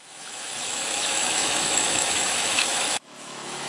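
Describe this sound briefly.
Steady rushing noise of riding folding bicycles on a paved road, in three short stretches that stop abruptly and fade back in.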